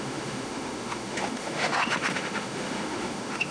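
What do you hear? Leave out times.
Baby chicks giving short, faint high peeps now and then, with scattered taps and scrapes close to the phone's microphone as the chicks peck at the phone.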